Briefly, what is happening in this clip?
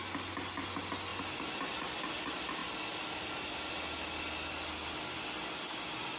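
Electric stand mixer running steadily, its beaters whisking brownie batter in a stainless steel bowl as flour is added.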